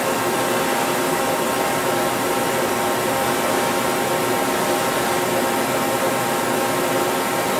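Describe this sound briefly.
Milltronics RH-25 CNC mill running, a steady machine whir with several held tones.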